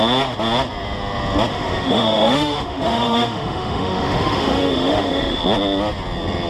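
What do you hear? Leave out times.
KTM 150 SX two-stroke dirt bike engine being ridden, revving up and falling back over and over as the throttle is opened and closed.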